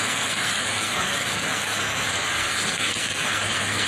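Steady hiss with a faint low hum: the background noise of a digitised lecture recording.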